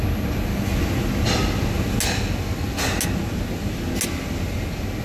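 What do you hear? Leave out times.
Steady low rumble heard from inside the cab of a Potain MD569 tower crane, broken by about nine sharp clicks at irregular intervals.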